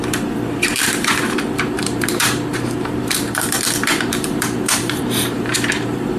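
Hands shuffling and handling a stack of cardstock die-cut pieces: a run of small crisp clicks and rustles, the sharpest about a second in and again around two and a half seconds.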